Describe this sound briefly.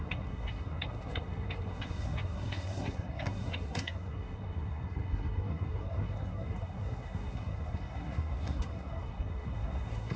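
Truck on the move: steady low engine and road rumble.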